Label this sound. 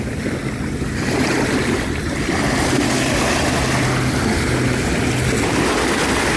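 ocean waves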